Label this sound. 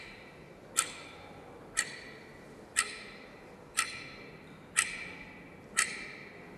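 clock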